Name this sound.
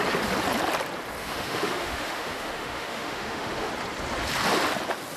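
ocean waves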